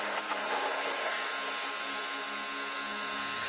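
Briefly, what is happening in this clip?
Pressure washer spraying water onto a car's wheel and tyre.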